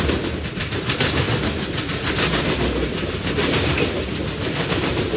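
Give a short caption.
Freight train of covered hopper cars and boxcars rolling past close by: a steady low rumble with the regular clickety-clack of steel wheels on the rails.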